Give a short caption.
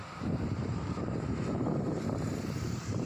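Steady low rumble of roadside outdoor noise, with no speech.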